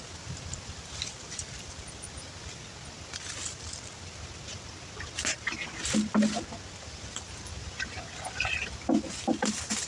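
Mostly quiet, with a few sharp knocks and clatters about halfway through and again near the end: a can-on-a-stick ladle knocking against a metal pot of hot tar as it is dipped.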